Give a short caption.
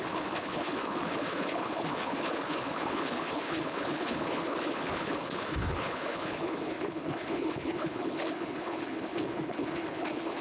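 A stream runs steadily over rocks.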